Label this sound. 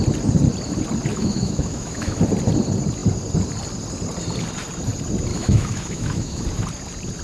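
wind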